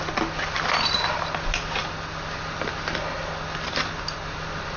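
Small metal grinding plates of a meat grinder attachment clinking together as they are handled and slid out of a plastic sleeve: a few scattered clicks and light metallic clinks, with a faint steady low hum underneath.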